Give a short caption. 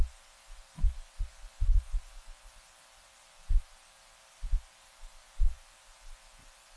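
Irregular dull, low thumps.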